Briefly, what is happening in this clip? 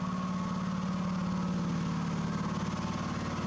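Generator engine running steadily on wood gas from a home-built Imbert-type gasifier.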